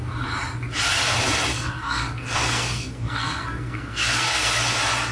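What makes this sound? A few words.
blowing through straw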